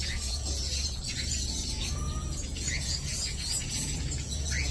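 Swiftlet calls, from the swiftlet house's tweeters playing lure sounds and from the swiftlets circling it: a dense, high-pitched twittering with short, repeated falling chirps.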